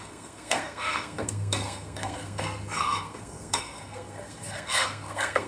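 A spatula scraping and tapping against a flat tawa griddle pan in a string of short, irregular strokes, working under a besan chila to loosen it for flipping.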